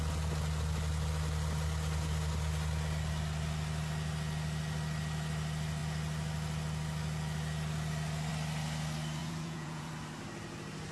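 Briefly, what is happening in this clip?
1984 Deutz six-cylinder air-cooled diesel engine, in a portable air compressor, running steadily at idle.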